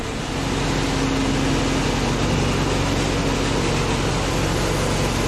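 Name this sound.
backhoe loader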